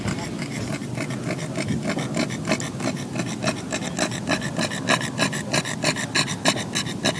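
Black pug panting rapidly, a rhythmic raspy breath about four times a second.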